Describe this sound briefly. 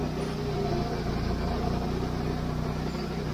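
Wood-Mizer LX150 band sawmill running steadily under load, its engine and band blade sawing through a row of softwood rounds stood on end to slice them into cookies.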